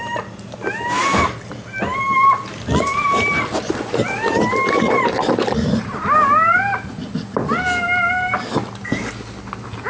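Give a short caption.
Newborn American Staffordshire Terrier puppy crying.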